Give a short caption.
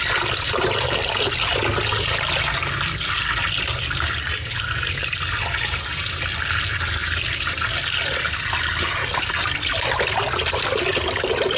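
Water pouring from a tap into a metal basin while hands swish and rub pieces of skinned frog in it, with irregular splashing.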